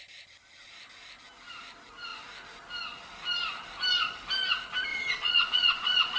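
Birds calling over and over, short arched calls a few each second, faint at first and growing louder from about halfway through.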